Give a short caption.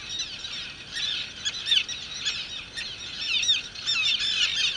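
Common tern colony calling: many terns at once, a continuous dense chorus of short, overlapping calls with no pause.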